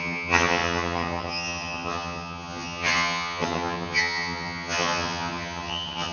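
Badminton rally: rackets striking a shuttlecock about once a second, with short high squeaks of shoes on the court mat between the hits.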